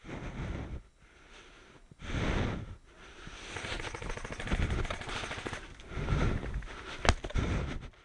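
Airsoft guns firing in long bursts of rapid clicks, louder from about two seconds in, with a single sharp crack near the end.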